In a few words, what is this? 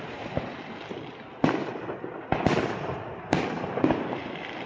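fireworks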